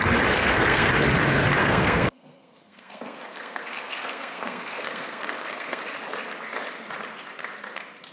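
Audience applauding in a hall. It is loud for the first two seconds, then cuts off abruptly to quieter applause that dies away near the end.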